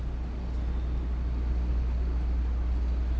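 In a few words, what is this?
ship engine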